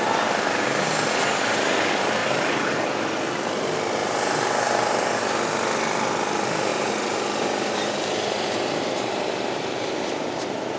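Steady drone of distant personal watercraft (jet ski) engines running.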